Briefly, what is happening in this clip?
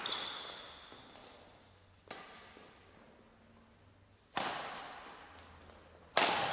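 Badminton rally.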